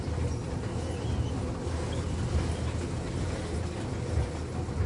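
Small amusement-park ride train running with a steady low rumble, heard from aboard an open carriage.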